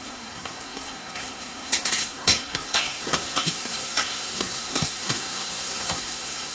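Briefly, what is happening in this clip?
Onion, green chili and fresh ginger sizzling in hot ghee in a stainless steel saucepan.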